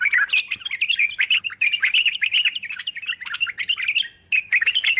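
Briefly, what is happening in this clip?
White-eared bulbul singing: long runs of rapid chirps and warbled phrases, broken by several short pauses.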